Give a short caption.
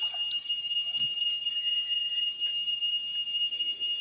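A continuous, steady high-pitched whine holding one pitch with a fainter higher overtone, over a soft hiss, with a few faint small clicks scattered through it.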